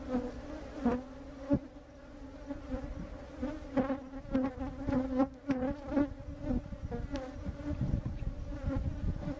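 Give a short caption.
Honeybees buzzing around an opened wooden hive, a steady hum throughout. Scattered sharp knocks of the wooden frames and hive lid being handled cut through it.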